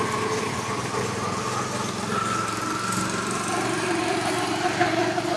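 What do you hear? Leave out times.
A motor vehicle engine running, its pitch shifting a few times.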